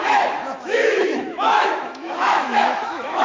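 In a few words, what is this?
drumline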